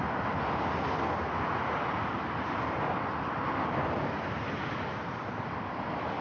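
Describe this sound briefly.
Dense autobahn traffic of cars and lorries passing at speed: a steady rush of tyre and engine noise that swells and fades as each vehicle goes by.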